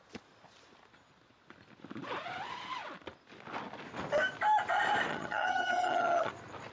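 A rooster crowing: a shorter call that rises and falls about two seconds in, then a full crow of several short broken notes ending in one long held note.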